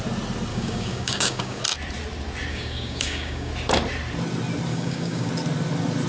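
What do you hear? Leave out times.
A low steady hum with several sharp clicks and taps scattered through it.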